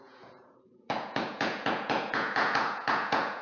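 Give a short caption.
Rubber mallet tapping along the edge of a luxury vinyl plank to seat its click-lock joint.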